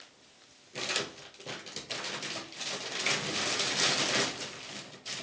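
Rustling and knocking of a person rummaging through bags and boxes, starting about a second in.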